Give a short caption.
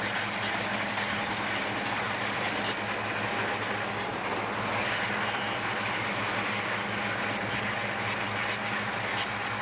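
Steady road and wind noise inside a moving car, with a low steady engine hum underneath.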